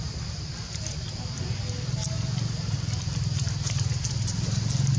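Low engine hum that grows louder toward the end, over a steady high-pitched buzz with scattered faint clicks.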